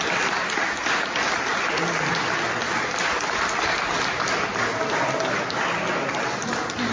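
Audience applauding steadily, with voices talking over it; the clapping eases off a little near the end.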